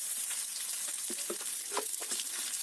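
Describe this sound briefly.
Hot oil sizzling steadily around whole turmeric-coated fish shallow-frying in an iron pan, with a few faint clicks as a spatula turns the fish.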